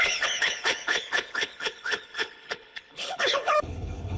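Rubber squeaky toy squeaked over and over as a dog chomps it in its mouth, about five high squeaks a second, stopping abruptly near the end.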